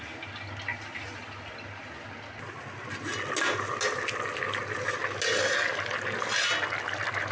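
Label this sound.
water tap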